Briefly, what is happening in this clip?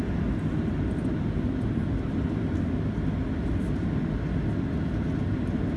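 Steady cabin noise inside a Boeing 737-700 in flight: a loud, even low rumble of airflow and its CFM56-7B turbofan engines, with faint steady higher tones over it.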